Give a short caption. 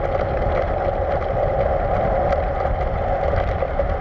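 Electric bike motor whining steadily under way, with wind and road rumble on the microphone.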